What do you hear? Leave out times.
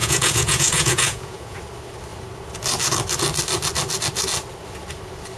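Needle file rasping across the edge of a small metal part in quick back-and-forth strokes: deburring an edge just cut with a Dremel.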